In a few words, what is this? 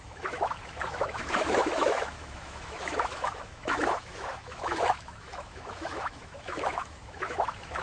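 water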